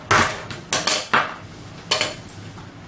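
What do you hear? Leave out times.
Metal watch case and link bracelet clinking and knocking against a wooden tabletop while the screw-on case back is tightened: about seven sharp, irregular clicks.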